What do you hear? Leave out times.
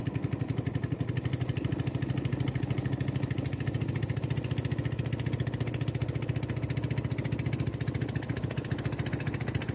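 Small wooden river boat's engine running steadily under way, a fast, even putter.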